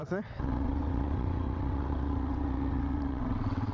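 Motorcycle engine pulling away from a stop: a steady drone whose pitch rises a little and then holds, with fast even firing pulses.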